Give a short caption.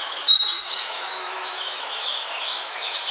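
Several small birds singing and chirping with short, varied high notes.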